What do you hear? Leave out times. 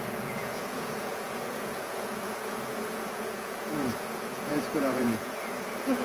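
Honeybees buzzing around an open hive: a steady hum.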